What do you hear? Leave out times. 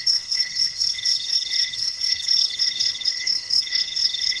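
Insects, crickets among them, calling at dusk.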